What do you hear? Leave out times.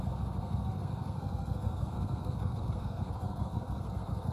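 Buell 1125R's Rotax V-twin idling steadily on its stock exhaust, the engine's mechanical clatter heard over the exhaust.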